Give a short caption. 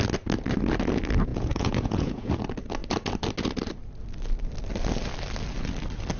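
Crusty baguette crust rubbed and scratched with fingers right against the microphones, a dense continuous crackling and scraping.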